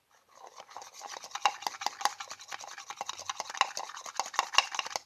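A utensil stirring and scraping around inside a plastic cup of hand-sanitizer slime: a continuous rasping scrape with many quick clicks against the cup's sides. It starts about half a second in and stops just before the end.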